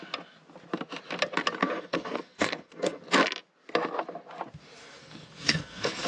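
Hand-tool handling noise: irregular clicks, taps and scrapes of scissors and fingers against plywood and cables while reaching for a small part that has dropped out of reach.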